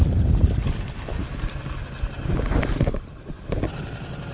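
Wind buffeting the microphone in a low, uneven rumble over an open boat on choppy water, easing briefly about three seconds in.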